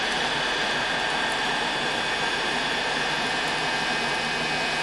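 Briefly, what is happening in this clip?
A 1,500-watt, 500 °C Mastercraft heat gun running steadily: a rush of blown air with a steady high whine from its fan.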